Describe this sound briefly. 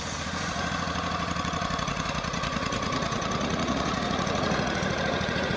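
Wood-Mizer portable sawmill's gas engine running steadily at working speed with the band blade turning.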